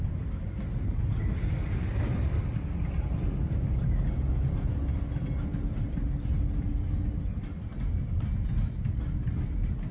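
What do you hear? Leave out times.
Empty steel coal hopper cars of a freight train rolling past with a steady rumble, their wheels clicking over the rail joints.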